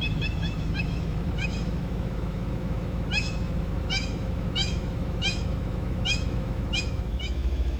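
Hamerkop calling: a quick run of thin, nasal notes, then after a pause a string of about seven louder notes a little over half a second apart.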